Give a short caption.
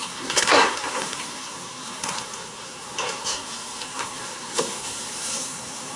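Stovetop cooking.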